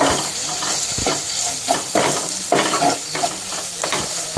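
Perforated spatula scraping and stirring onion-tomato masala with chilli and coriander powder as it fries in oil in a kadai: repeated scraping strokes over a steady sizzle, the spices being cooked until their raw smell goes.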